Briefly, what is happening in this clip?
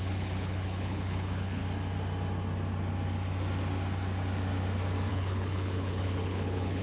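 Bobcat MT52 mini track loader's diesel engine running steadily.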